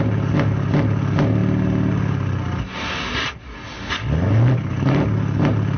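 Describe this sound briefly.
Scania 164L 480's 16-litre V8 diesel running through an open exhaust pipe with no silencer, revved up and held several times, its pitch dropping away and climbing again.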